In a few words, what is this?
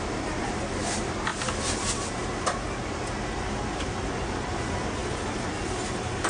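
dishes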